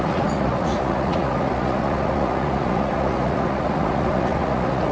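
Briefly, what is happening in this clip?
Steady cabin noise inside a Boeing 777-300ER airliner: an even rush of air and engine sound that does not change. A few faint clicks sound over it.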